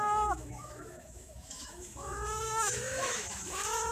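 Cat yowling in three long, drawn-out calls, the caterwauling of cats courting during mating.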